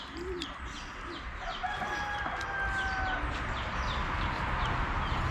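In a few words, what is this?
rooster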